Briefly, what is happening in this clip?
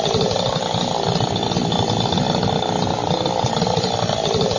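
Two-stroke chainsaw running with a fast, steady rattle.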